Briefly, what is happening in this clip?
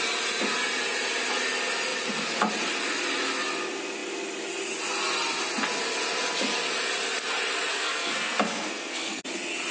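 Steady machine-shop din of pipe chamfering machines running, with a few held tones and occasional sharp metallic knocks.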